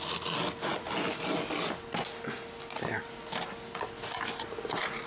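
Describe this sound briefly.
Cardboard mailing box being torn open along its pull tab and handled: repeated rasping tears and rubbing of cardboard, with several sharp knocks.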